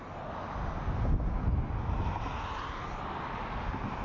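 Road traffic noise: a steady rushing of a passing vehicle's tyres and engine that swells about half a second in and holds.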